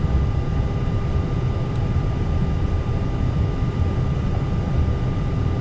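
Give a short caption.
Steady cockpit noise of an Airbus A320 on the ground before engine start: a constant low rumble with a few steady high whines from the aircraft's ventilation and auxiliary power unit, unchanging throughout.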